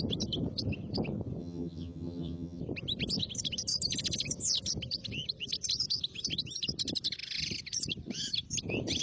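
Caged European goldfinch singing: fast, high twittering phrases, broken at first and then running almost without a break from about three seconds in, with a harsher buzzy stretch near the end. A steady low rumble runs underneath.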